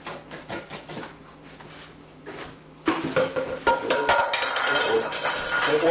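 A metal utensil stirring and scraping food in a stainless steel bowl, with rapid clinking and ringing metal tones; it starts about three seconds in after a few lighter clinks and handling knocks.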